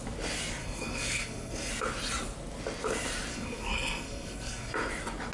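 Knives slicing raw pork into cubes on a wooden cutting board: quiet scraping and rubbing, with a few sharp taps of the blades against the board.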